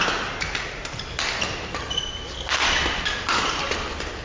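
Badminton rackets hitting a shuttlecock with sharp cracks, about one a second, echoing in a large sports hall, with a few short shoe squeaks on the court floor.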